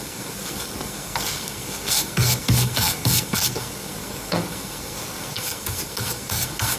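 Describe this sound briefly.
Paintbrush strokes brushing sealer onto the rough timber of a wooden crate.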